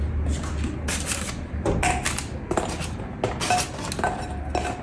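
Kitchen utensils and dishes clinking: a string of irregular light knocks and clinks, several with a brief ring, as ingredients are handled for scone baking.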